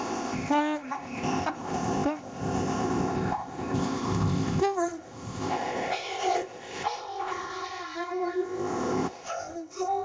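British train horns heard in quick succession. A passing train's rumble carries several short horn blasts. Then a two-tone horn slides into a held high note followed by a lower held note, and another horn note sounds near the end.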